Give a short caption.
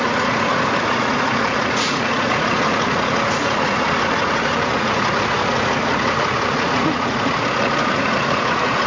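Peterbilt semi-truck's diesel engine idling steadily.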